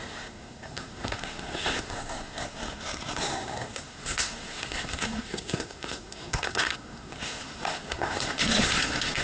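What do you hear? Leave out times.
Close-up paper-craft sounds: steel scissors snipping paper and paper being torn and handled, in short scratchy bursts with quieter pauses between.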